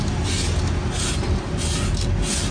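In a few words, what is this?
spray bottle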